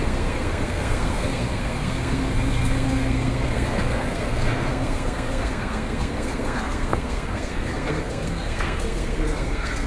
晴光商圈, Taipei - Night market
walking in the Night market, Traffic Sound, Binaural recordings, Zoom H4n+ Soundman OKM II